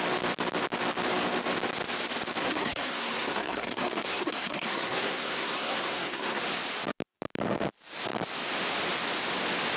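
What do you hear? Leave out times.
FPV racing drone in fast flight: a steady, loud rushing hiss.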